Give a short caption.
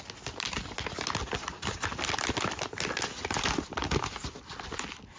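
Kraft paper bag of dried chasteberries being pulled out of a cardboard box and unrolled open.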